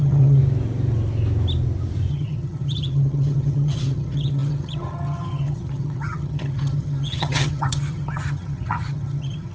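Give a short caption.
Muscovy ducklings peeping.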